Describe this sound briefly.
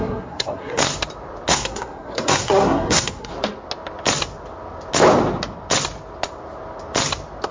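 Single shots from a 9mm AR carbine with an integral suppressor (Spikes Tactical Recluse) that slows the rounds to subsonic, fired at an uneven pace, about fifteen in all.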